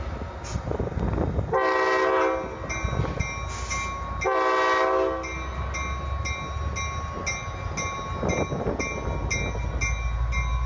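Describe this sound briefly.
NCDOT EMD F59PH locomotive No. 1810, its diesel engine rumbling steadily as the train moves through the station.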